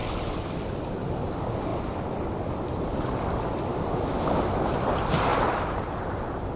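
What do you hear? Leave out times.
Ocean surf.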